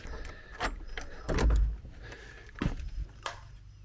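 A key working a front-door lock and the door being opened: a series of separate clicks and knocks, the loudest with a low thump a little before halfway through.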